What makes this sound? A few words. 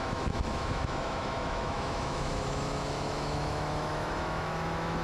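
car engine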